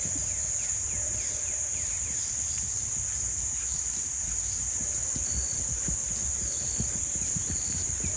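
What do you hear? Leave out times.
A steady, high-pitched insect chorus trilling without a break, over a low rumble.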